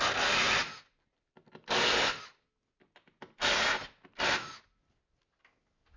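Cordless power driver running in four short spurts, each about half a second, backing out the Torx screws that hold the car's plastic engine undertray.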